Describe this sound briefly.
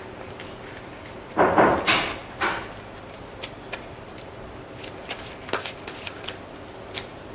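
Trading cards being shuffled and handled off to the side.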